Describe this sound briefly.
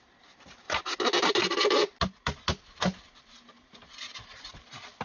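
Handwork with bamboo poles and hand tools.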